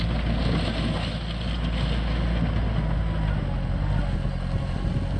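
Diesel engine of a 2000 Bobcat 864 track skid steer running steadily as the machine works into a pile of soil.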